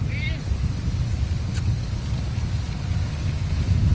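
Steady low rumble of wind and vehicle noise on the microphone of a camera moving alongside a racing cyclist, with a short voice-like sound just after the start and a single sharp click a little before halfway.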